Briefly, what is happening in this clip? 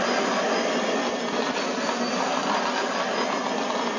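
Homemade spinning top whirring and rattling as it spins and scrapes around a plastic bucket lid.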